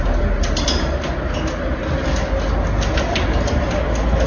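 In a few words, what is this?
cockatiel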